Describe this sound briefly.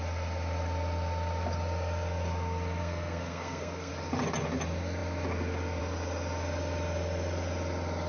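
Bobcat S130 skid-steer loader's four-cylinder Kubota diesel engine running steadily.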